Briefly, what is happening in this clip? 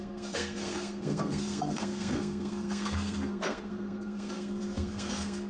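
Hand-handling of plastic parts on a manual wire bonder: scattered clicks and knocks as a clear plastic cover is handled and a wire spool is seated on the spool holder.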